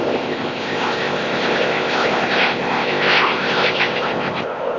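Police helicopter flying over: steady turbine and rotor noise, louder in the middle. The low rumble cuts off abruptly near the end.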